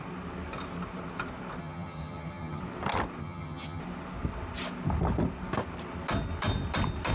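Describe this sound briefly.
Sharp metallic knocks of a steel tool driven by hand against a worn bearing inside an edger's spindle housing to force it out.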